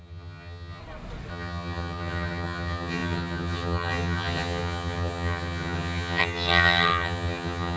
Traditional vegetable market, Binaural recordings, ( Sound and Taiwan - Taiwan SoundMap project / SoundMap20121115-28 )